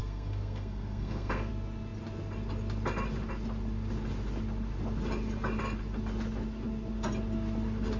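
Scattered clicks and knocks from a sailboat's cockpit winch and lines being worked by hand, over a steady low drone.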